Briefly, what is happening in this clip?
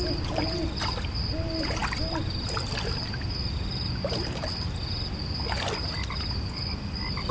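Frogs croaking in short, repeated calls over a steady, high-pitched pulsing trill, with scattered soft clicks and a low, even rush in the background.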